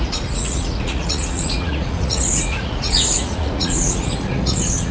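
Several songbirds chirping in the trees, short high calls repeating about once a second and overlapping, over a low steady rumble.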